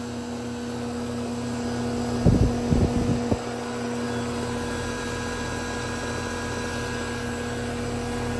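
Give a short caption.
Goodman GSZ13 heat pump outdoor unit, refitted with a reciprocating compressor, running with a steady mechanical hum.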